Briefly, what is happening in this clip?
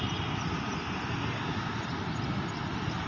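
Steady roar and rush of floodwater pouring through the open spillway gates of a dam.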